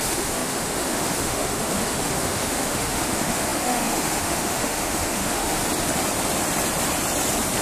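Fast, muddy floodwater rushing and churning across a dirt field road, a steady rushing noise.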